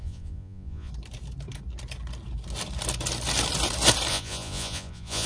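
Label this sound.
plastic bag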